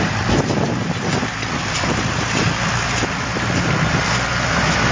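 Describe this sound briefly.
Engine of an old car running steadily at low revs, a constant low hum.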